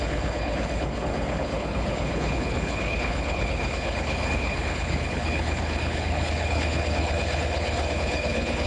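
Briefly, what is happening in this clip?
A train running past at close range.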